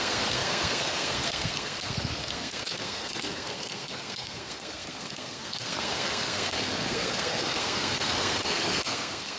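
Steady rush of flowing water from a stream or waterfall, with irregular sharp clicks and taps close to the microphone every second or so.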